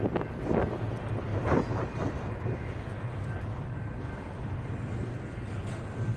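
Steel wheels of a passing double-stack intermodal train's well cars rolling on the rails with a steady rumble. A few sharper clanks come in the first two seconds.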